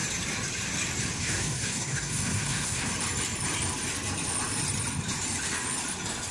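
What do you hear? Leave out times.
Bullock carts on wooden spoked wheels rolling fast along a paved road.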